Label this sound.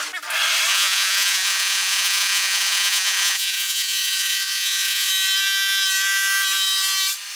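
planer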